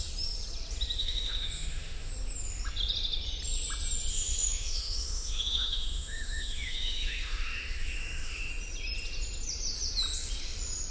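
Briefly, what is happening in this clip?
Woodland birdsong: several songbirds singing over one another with trills and whistles.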